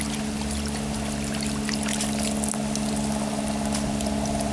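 Steady low drone of a motor running at an even speed, with faint scattered clicks over it.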